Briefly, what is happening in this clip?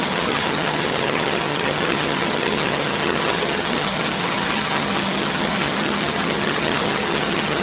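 Twin-turbocharged 515 cubic-inch big-block Merlin V8 of a 1953 Studebaker land-speed car running hard at speed on a record pass, heard from inside the car under a heavy rush of wind and salt-surface noise. The engine note holds steady and creeps slightly higher in pitch as the car keeps gaining speed.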